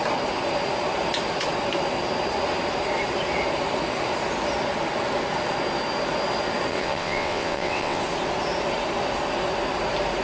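Steady rushing of a stream over rocks, with a thin high steady tone above it and a couple of sharp clicks about one and a half seconds in.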